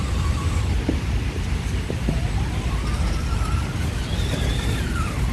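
Electric motor and gear drivetrain of a Vaterra Ascender radio-controlled crawler whining as it drives, the pitch rising as it speeds up, climbing higher for about a second past the middle and falling away near the end. A steady low rumble sits under it, with a few light clicks.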